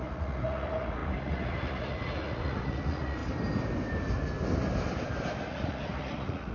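TAP Air Portugal twin-engine jet airliner passing low overhead on its landing approach: steady engine noise with a thin whine that slowly falls in pitch as it goes by, loudest about halfway through.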